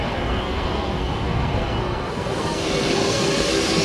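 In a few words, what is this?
jet airliner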